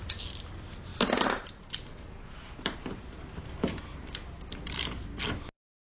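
Small metal hand tools and screws clinking: several light, separate metallic clicks, with one brief ringing clink about a second in, while a 10 mm bumper screw is worked off with a socket. The sound cuts off suddenly near the end.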